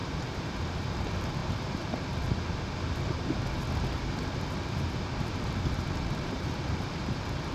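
Steady low rumble of a car's engine and tyres heard from inside the cabin, driving over a stone-paved street.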